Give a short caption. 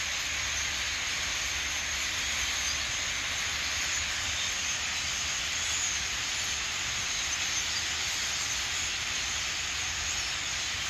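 A large flock of European starlings calling all at once, their overlapping chatter and whistles merging into a steady, high, hissing wash of sound with no single call standing out.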